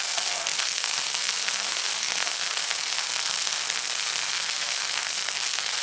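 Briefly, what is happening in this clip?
A row of ground fireworks going off at once, a dense unbroken crackle that holds steady and loud throughout.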